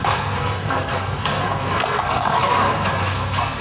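Demolition excavator breaking up a building's timber roof: a steady diesel engine hum under irregular cracks and knocks of breaking timber and falling rubble, the sharpest just after the start and about two seconds in.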